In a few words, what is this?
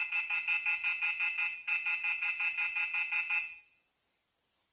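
smart doorbell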